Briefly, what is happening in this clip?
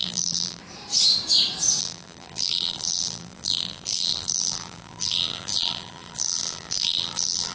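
Bird chirping.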